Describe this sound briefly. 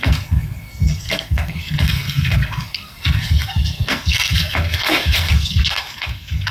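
Puppies eating from foam food trays on concrete: a busy, irregular run of clicks, smacks and scrapes from chewing and lapping and from the trays being nudged and knocked about.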